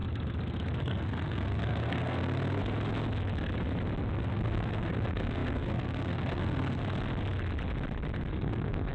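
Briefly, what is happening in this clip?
Motorcycle engine running steadily while riding.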